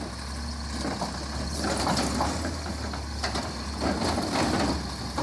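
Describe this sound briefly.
Automated side-loader garbage truck running. Its engine rises in pitch as it pulls up.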